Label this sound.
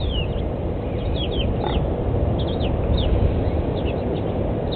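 birds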